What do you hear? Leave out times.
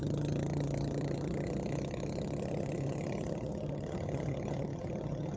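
Motorcycle engine running on the move, with wind rushing over the microphone.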